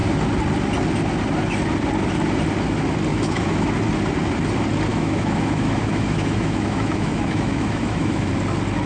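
Komatsu mini excavator's diesel engine running steadily as the machine works, with a few sharp knocks about three and a half seconds in and twice near the end.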